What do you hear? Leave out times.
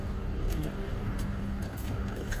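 Wind and road rumble from an electric bike being ridden along a city street, with a steady low hum. Light metallic jingles and rattling clicks sound now and then.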